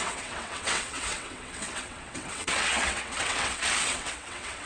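Gift wrapping paper being ripped and crumpled off a cardboard box, in several sharp tearing rustles.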